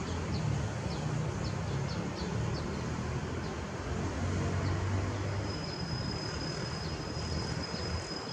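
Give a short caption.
Diesel locomotive running as it draws a passenger train slowly into a station platform: a low engine rumble under a steady wash of noise.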